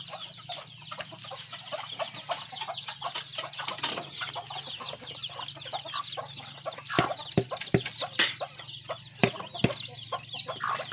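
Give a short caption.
A brood of chicks peeping rapidly and densely, with hens clucking.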